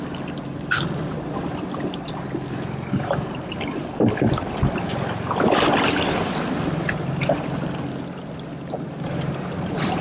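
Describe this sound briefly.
Boat outboard motor running steadily with water lapping and splashing at the hull, and a few sharp knocks and splashes from handling on board.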